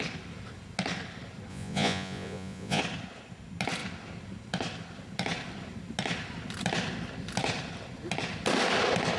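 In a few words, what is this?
fireworks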